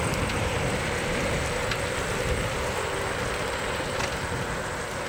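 Steady rushing noise with irregular low rumbling, typical of wind buffeting a microphone.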